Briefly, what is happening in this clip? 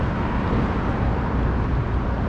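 Steady rumble of road traffic.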